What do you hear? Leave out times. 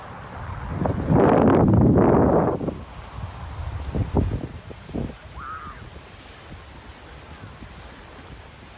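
Wind gusting across the microphone in three loud rumbling bursts, with a quieter steady hiss of wind and small waves on the shore between them.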